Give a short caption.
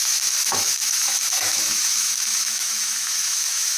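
Egg-and-greens stir-fry sizzling in a non-stick kadai, with a steady frying hiss. A wooden spatula stirs it, scraping and knocking against the pan in short clatters.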